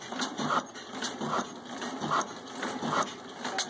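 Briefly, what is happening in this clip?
Old black Ruston-type desi diesel engine running at slow speed.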